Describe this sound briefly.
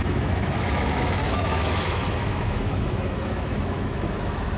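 Road traffic: a steady low engine rumble.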